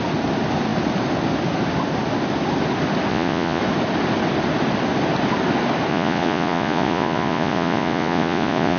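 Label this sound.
river rapids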